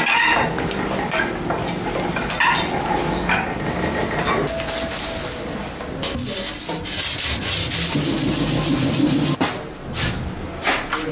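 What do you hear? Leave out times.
Paper and a metal printing plate being handled on the bed of a printing press: paper sliding and rustling, with scattered knocks of plate and tools.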